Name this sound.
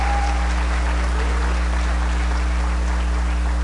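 applause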